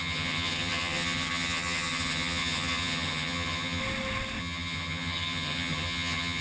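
Surf washing and breaking over jetty rocks, with gusting wind buffeting the microphone.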